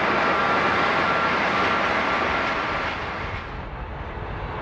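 Jet airliner engines running loud with a steady whine, fading about three seconds in as the high end drops away, leaving a low rumble.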